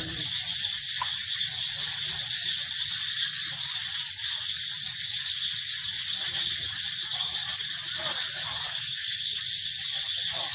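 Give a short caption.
Steady high-pitched drone of an insect chorus.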